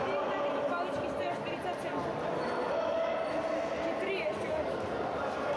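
Busy, echoing sports-hall sound of a futsal game: many overlapping voices calling and chattering, with the ball now and then kicked and bouncing on the court floor.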